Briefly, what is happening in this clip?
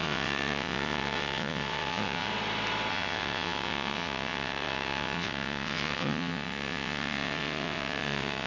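An engine running steadily.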